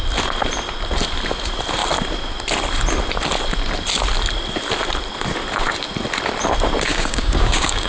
Follow tribal hunters walking on mountain trail, Ancient tribal mountain road, stream